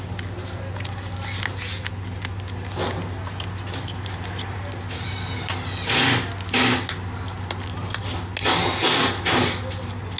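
Small plastic remote-start key fob being handled and pressed together. Scattered sharp clicks and a few short scraping rustles, with the loudest rustles about six and nine seconds in.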